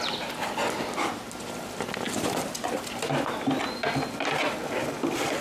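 A dog's claws clicking on a concrete floor as it walks, a faint string of irregular light ticks.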